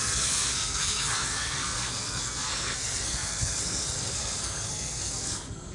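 Garden hose spray nozzle spraying water onto a wet, long-coated dog: a steady hiss that cuts off suddenly about five and a half seconds in.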